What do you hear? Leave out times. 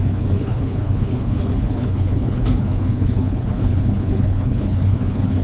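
Steady mechanical drone of a commercial kitchen's extractor hood and grill.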